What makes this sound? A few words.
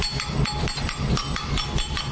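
motorcycle clutch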